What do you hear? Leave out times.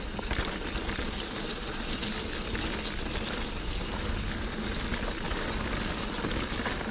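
Mountain bike being ridden over damp dirt singletrack: steady tyre and wind noise with the bike rattling over the bumps and occasional sharp knocks.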